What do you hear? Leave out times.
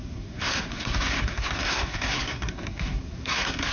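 Handling noise close to the microphone of the phone doing the recording.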